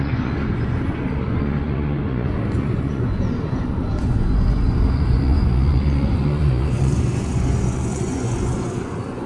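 Low, steady rumble of outdoor road traffic, swelling about halfway through and fading toward the end.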